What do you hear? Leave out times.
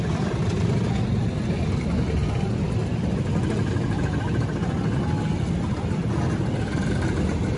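Many Vespa scooter engines running and revving together in a crowd of riders moving off.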